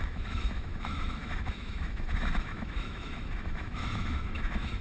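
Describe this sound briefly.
Mountain bike ridden along a dirt forest singletrack: a steady low rumble of wind on the action-camera microphone, with tyre noise and scattered short rattles and knocks from the bike over bumps.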